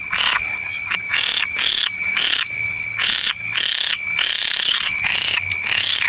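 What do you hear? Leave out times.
Frogs croaking.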